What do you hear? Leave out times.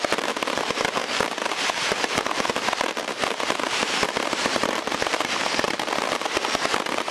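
Fireworks going off in rapid succession: aerial bursts and crackling effects make a dense, continuous crackle studded with many sharp pops.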